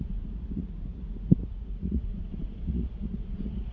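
A motorcycle running along a road: a low, steady rumble with scattered soft thumps. A single sharp knock comes about one and a half seconds in.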